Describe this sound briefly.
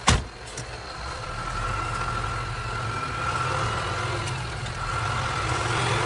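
Truck engine running under way, heard from inside the cab.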